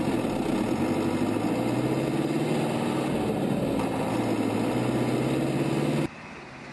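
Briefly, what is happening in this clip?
Zetor Forterra 140 HSX tractor's diesel engine running under way, loud and close on board, its pitch rising and falling as it drives.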